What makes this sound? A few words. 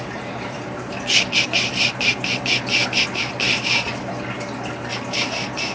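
wood-burning pen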